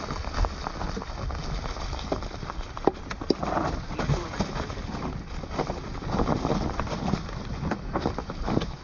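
Mountain bike being ridden over a rough trail: irregular clacks, knocks and rattles from the tyres and bike hitting the ground, over a low rumble of wind on the microphone.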